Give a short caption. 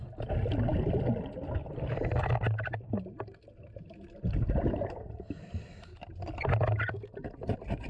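Scuba diver breathing through a regulator underwater.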